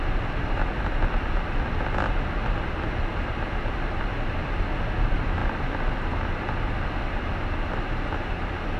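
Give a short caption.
Steady driving noise of a car on the road: constant tyre and road rumble with a low engine hum.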